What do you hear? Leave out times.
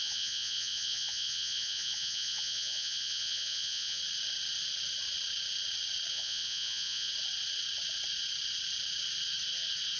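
Steady high-pitched chorus of insects, a continuous rapid trill that does not let up.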